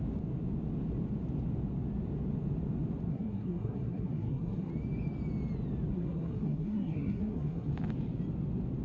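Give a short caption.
Steady cabin noise of an Airbus A330 airliner in flight: a constant low rumble of the jet engines and airflow heard from a window seat over the wing.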